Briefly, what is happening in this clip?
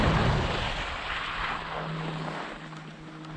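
Skis sliding over packed groomed snow with wind rushing over the microphone.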